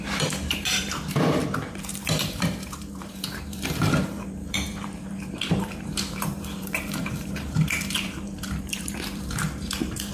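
Spoon and ceramic plates clinking and knocking on a metal tabletop as someone eats, in irregular knocks, the loudest about one and a half seconds in. A faint steady hum runs underneath.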